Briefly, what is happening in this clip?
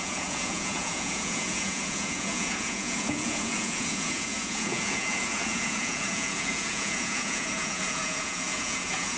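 Vertical band sawmill running steadily with a loud high hiss as logs are fed through the blade on the carriage.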